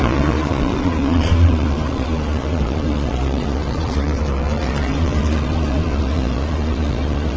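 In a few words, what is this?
truck crane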